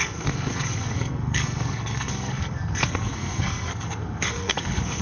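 Long-handled metal skimmer scraping and stirring bean seeds in a large iron wok, in repeated short strokes over a steady background hiss.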